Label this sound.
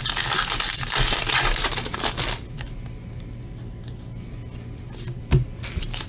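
trading cards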